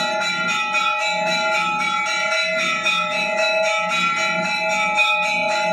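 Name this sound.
temple bell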